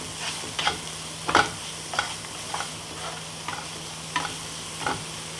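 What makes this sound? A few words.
frying pan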